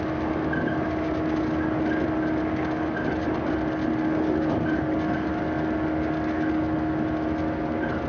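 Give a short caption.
Shinano Railway 115 series electric train running at steady speed, heard from inside the car: a continuous rumble of wheels on rail under a steady droning whine from the traction motors and gears.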